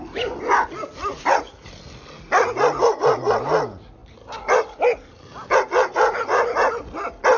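Dogs barking aggressively in repeated rapid bursts with short pauses between, as they attack: protective dogs guarding their puppies.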